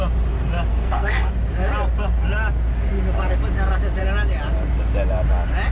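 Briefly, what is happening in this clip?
Steady low rumble of a car driving at highway speed, heard inside the cabin, with men's voices chatting over it.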